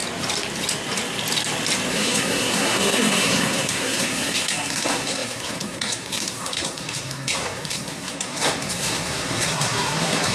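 Metal chain of a martial arts chain weapon rattling in many irregular sharp clicks as it is swung and spun, over a steady low drone.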